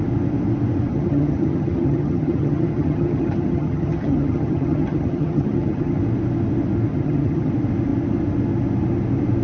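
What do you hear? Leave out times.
Steady in-cabin noise of a Boeing 777-200ER in flight, heard from a window seat beside its Rolls-Royce Trent 800-series engine: a loud, even, low rumble of engine and airflow.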